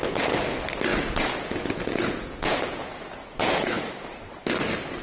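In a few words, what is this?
fireworks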